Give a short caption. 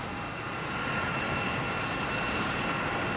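Airbus A380-861 airliner climbing out under takeoff thrust, its four Engine Alliance GP7200 turbofans giving steady jet noise with thin whining tones.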